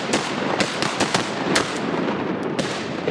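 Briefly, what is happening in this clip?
Volley of shotgun blasts from several duck hunters firing at once.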